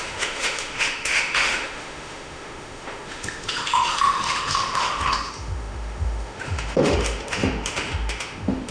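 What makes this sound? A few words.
wine pouring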